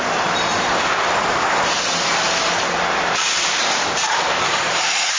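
Plastic thermoforming machine running, with compressed air hissing in several separate surges over a few seconds as the pneumatics fire and vent.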